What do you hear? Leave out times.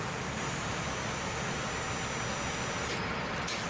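Steady engine noise of idling trucks, with a few short clanks.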